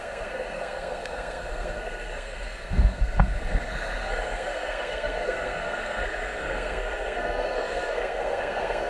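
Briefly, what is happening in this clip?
Muffled underwater sound picked up through a camera's waterproof housing: a steady dull hum and water noise, with a faint whine like a distant boat motor carried through the water.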